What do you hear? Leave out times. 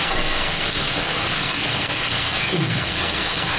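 Whole chicken deep-frying in hot oil in a wok, with a steady sizzle.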